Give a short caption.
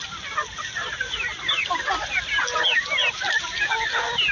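A flock of chickens clucking, with many short calls overlapping throughout.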